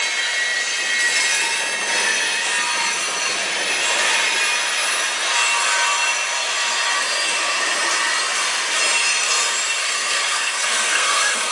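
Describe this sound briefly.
CN freight train rolling past, its steel wheels squealing and grinding against the rails in a steady, high-pitched metallic screech made of many shrill tones.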